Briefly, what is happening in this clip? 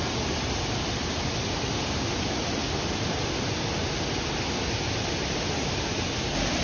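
A waterfall in heavy flow, swollen brown water rushing steadily over wide rock steps.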